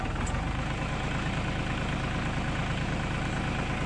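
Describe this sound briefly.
Compact farm tractor's engine running steadily as its front loader carries and sets down a heavy log.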